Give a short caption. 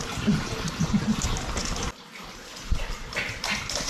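Six-week-old cavapoo puppies barking and whimpering as they play, with many short clicks and taps as they move on a hard floor.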